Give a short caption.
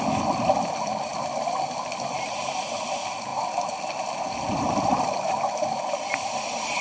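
Scuba diver breathing through a regulator underwater.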